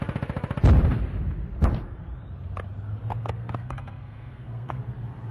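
Live-fire gunfire and explosions: a rapid burst of automatic fire, then a heavy blast with a long low rumble about a second in and another sharp report just under a second later. About eight single shots follow over the next few seconds, over a steady low drone.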